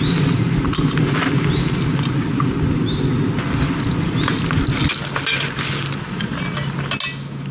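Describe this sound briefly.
Metal camp cups and utensils clinking and knocking, in short sharp clinks scattered throughout.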